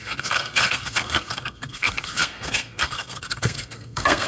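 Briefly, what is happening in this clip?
Clear plastic blister pack being pulled and torn open, giving a series of irregular sharp crackles and snaps.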